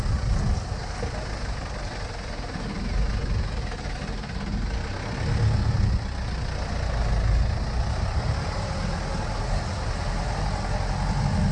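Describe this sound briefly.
Low engine and road rumble heard from inside a vehicle driving over a rough, stony unpaved road.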